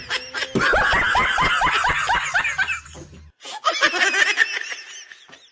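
High-pitched laughter in a quick string of short rising-and-falling notes, in two runs with a brief break about three seconds in.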